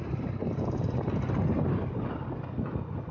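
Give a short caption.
A moving vehicle's engine hum and road noise while driving.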